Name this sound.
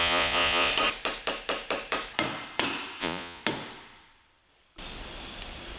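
hammer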